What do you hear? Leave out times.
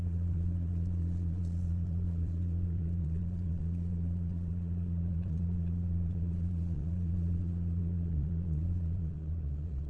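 Vehicle engine and tyres on a dirt trail, heard from inside the cab: a steady low engine hum with a strong rumble, its pitch dropping and picking back up a few times as the throttle changes.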